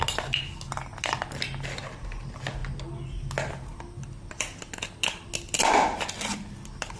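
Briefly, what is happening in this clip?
Toy velcro fruit being cut with a plastic toy knife.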